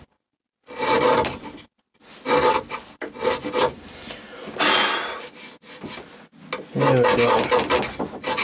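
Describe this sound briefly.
Hand cutting tool paring the bottom of a notch joint in birch: about a dozen short scraping strokes with brief pauses between, shaving the joint clean.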